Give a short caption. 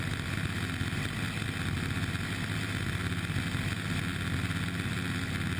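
Vintage hydroplane race boat's engine running hard at speed, heard from on board, a loud steady drone mixed with rushing wind and spray noise.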